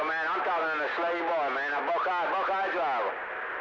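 A voice coming in over a CB radio's speaker, narrow and radio-filtered, with the words hard to make out. The incoming signal is strong: the set's meter is lit almost to the top.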